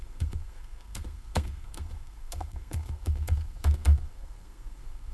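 Computer keyboard typing: an irregular run of keystroke clicks as a short phrase is typed.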